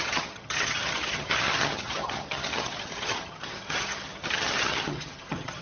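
Plastic courier mailer bag rustling and crinkling in irregular bursts as a cardboard shoebox is pulled out of it, with a few light thuds of the box being handled.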